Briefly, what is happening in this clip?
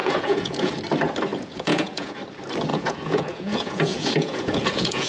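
Corrugated plastic loom of a wiring harness scraping and rustling as it is worked through the firewall hole, a continuous run of scrapes and clicks.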